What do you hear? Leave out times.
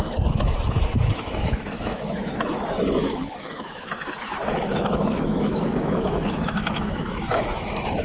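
Hardtail e-mountain bike rolling over a forest dirt trail: steady tyre and riding noise.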